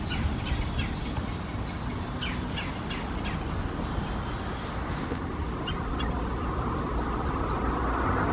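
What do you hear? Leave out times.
Songbirds chirping.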